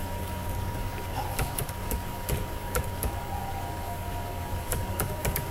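Computer keyboard keys tapped one by one at an irregular pace while a word is typed, over a steady faint electrical hum.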